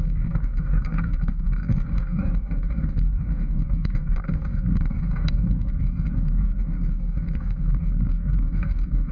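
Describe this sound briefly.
Steady rumble and rattle of riding fast along a dirt forest trail, picked up by a bike-mounted camera, with small clicks and knocks from the bumps throughout.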